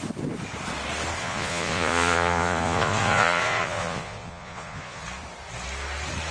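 Opel Omega coupe's engine revving hard as the car is driven across a snowy field: the revs climb for a couple of seconds, drop about three and a half seconds in, then climb again near the end.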